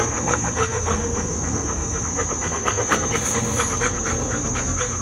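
Bernese mountain dog panting steadily, a quick, even rhythm of short breaths.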